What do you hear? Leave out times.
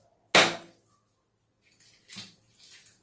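Knife chopping milkfish on a wooden log chopping block: about seven loud, sharp chops at irregular intervals, with softer cutting and scraping of the flesh between them.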